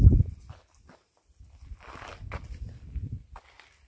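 Wind gusting on the microphone as a low, uneven rumble, strongest in the first half-second and lighter after, with a few footsteps on dry ground.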